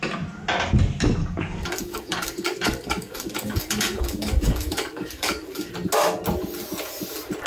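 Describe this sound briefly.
Irregular clicks, knocks and metal clanks from a hydraulic engine crane being readied and its handle pumped to lift an engine.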